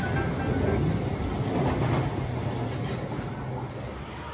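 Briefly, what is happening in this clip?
London Underground Bakerloo line train running through the platform.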